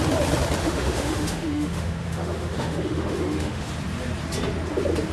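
Birds cooing, with low, wavering calls repeated several times.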